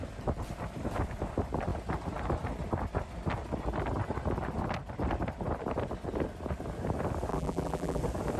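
Wind buffeting the microphone, a loud, fluttering rumble, over an old jeep's engine running as it fords a shallow river.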